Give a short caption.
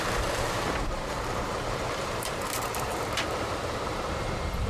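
Heavy 8x8 off-road truck's diesel engine working hard under load as the truck crawls over rough ground.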